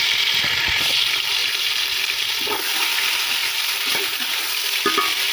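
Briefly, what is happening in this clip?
Chopped tomatoes sizzling steadily in hot oil in an aluminium pot, a loud even hiss of frying.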